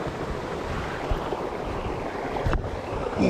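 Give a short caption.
Steady rushing of creek water spilling over small waterfalls.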